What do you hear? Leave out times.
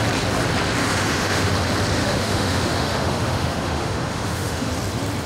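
Steady city-street traffic noise: an even hiss with a low engine rumble beneath it.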